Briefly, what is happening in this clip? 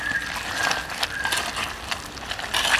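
Pork intestine stew simmering in a clay pot over a wood fire.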